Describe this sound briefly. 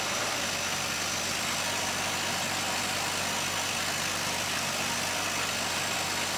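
Mini digger engine running steadily, with a few knocks as it handles the fallen trunks.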